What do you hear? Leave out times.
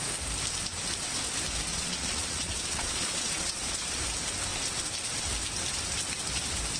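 Steady rain falling on grass, pavement and leaves: an even, unbroken hiss.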